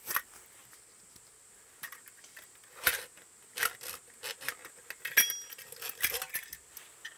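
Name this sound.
camping stove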